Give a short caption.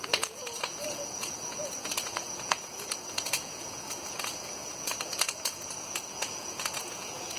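Large bonfire of branches burning, the wood crackling and popping with many sharp snaps.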